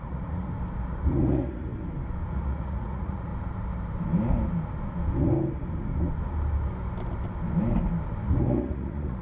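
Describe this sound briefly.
Mercedes-Benz SLS AMG's 6.2-litre V8 heard from inside the cabin: a handful of short throttle blips while it waits.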